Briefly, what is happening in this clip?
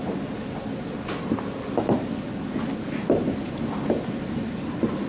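Dry-erase marker writing on a whiteboard: a string of short scratchy strokes and ticks.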